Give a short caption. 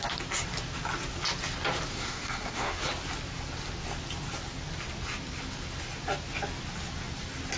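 Newborn puppies nursing on their mother.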